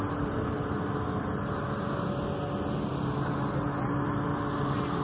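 Steady mechanical hum of airport ground-support equipment running by a parked airliner, with one constant low tone under a noisy drone.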